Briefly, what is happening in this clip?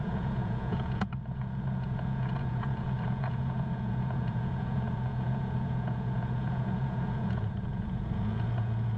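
Engine and propeller of a Comco Ikarus C42B ultralight, heard from inside the open-framed cockpit in flight: a loud, steady drone.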